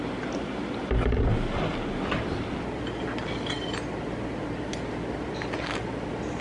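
A knife and fork clinking and scraping on a ceramic plate as food is cut, with one heavy thump about a second in, over a steady low hum.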